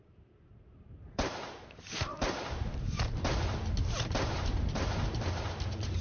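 A single sharp gunshot crack from a sniper's rifle about one and a half seconds in. It is followed by a loud, dense stretch of repeated sharp hits over a low rumble, more shots mixed with heavy percussive film score.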